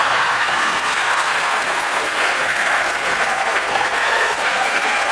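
Studio audience applauding: a steady, dense clatter of many hands clapping, with laughter mixed in.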